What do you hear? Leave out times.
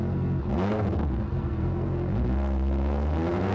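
Honda CB650's inline-four engine running through a freshly fitted Villain R11 aftermarket muffler for a sound test.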